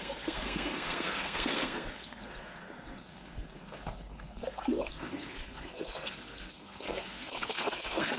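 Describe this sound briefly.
Crickets trilling steadily in a high, even band.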